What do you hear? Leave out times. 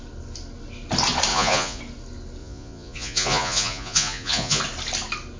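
A baby splashing bathwater with her hands in a small plastic baby bath: bursts of quick slaps and splashes with short pauses between.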